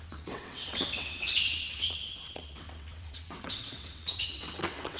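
Tennis rally on an indoor hard court: sharp racket-on-ball strikes and bounces, with short high squeaks of sneakers on the court surface as players move. A low steady hum runs underneath.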